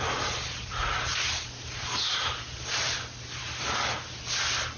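A man breathing hard through a set of bodyweight squats, a short noisy breath about every two-thirds of a second in time with the reps.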